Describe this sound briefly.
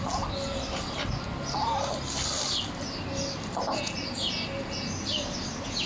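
Birds calling: many short, high, falling chirps, with a couple of low clucking calls. A few sharp taps.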